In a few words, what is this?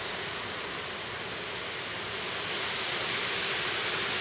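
rain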